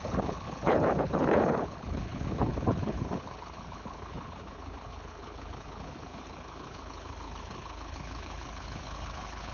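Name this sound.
bulldozer engine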